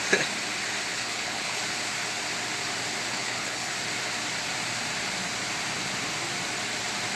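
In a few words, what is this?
background noise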